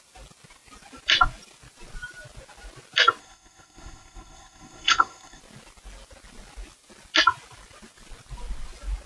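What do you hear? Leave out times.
Computer mouse clicking.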